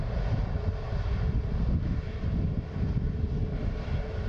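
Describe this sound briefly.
Jet engines of an Airbus A350, Rolls-Royce Trent XWBs, running as the airliner taxis: a steady loud rumble.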